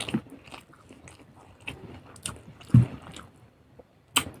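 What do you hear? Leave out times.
A person eating close to the microphone: quiet chewing broken by scattered short crunches and clicks, as the hand mixes rice on the plate and brings it to the mouth.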